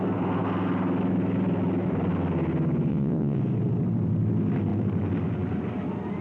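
A Vought F4U Corsair's Pratt & Whitney R-2800 radial piston engine drones steadily as the fighter comes in to land on a carrier deck. Its pitch drops slightly about halfway through.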